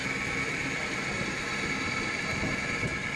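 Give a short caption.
Steady hum of running machinery with a high, even whine over it.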